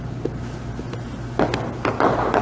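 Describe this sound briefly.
Hands slapping a carpeted floor one after another, a scatter of short sharp slaps in small irregular clusters.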